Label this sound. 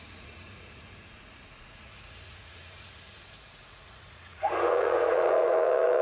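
steam whistle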